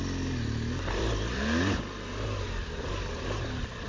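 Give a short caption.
BMW R1200GS Adventure's boxer-twin engine being ridden off-road, revving up and falling back again and again.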